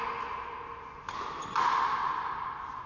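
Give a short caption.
Frontenis rally: the rubber ball struck by rackets and hitting the front wall, about five sharp smacks, each with a long echo ringing around the enclosed court.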